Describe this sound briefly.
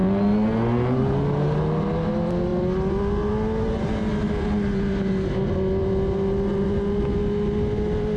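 Kawasaki Ninja ZX-10R's inline-four engine under way.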